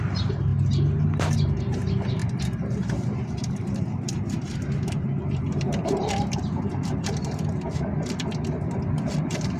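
Small clicks and taps of hands handling the oil filter mount and its seal on a car engine, with one sharper click about one and a half seconds in, over a steady low background hum.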